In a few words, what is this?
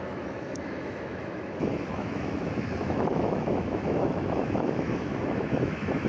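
jet engine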